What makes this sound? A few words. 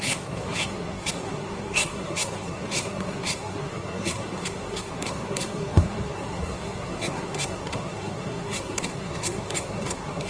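vegetable peeler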